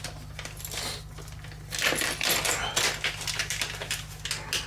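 Small aluminium RC suspension parts clicking and clattering as they are handled and fitted onto a plastic chassis, with a run of quick clicks from about one and a half seconds in. It cuts off suddenly near the end.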